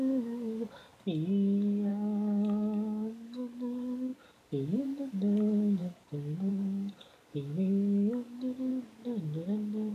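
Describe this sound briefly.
Unaccompanied solo singing voice, an isolated a cappella vocal track with no instruments.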